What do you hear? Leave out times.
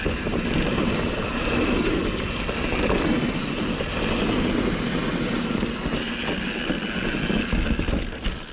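Mountain bike riding down a dirt trail, heard close up from the rider's camera: a steady rush of tire and wind noise with frequent knocks and rattles as the bike runs over bumps.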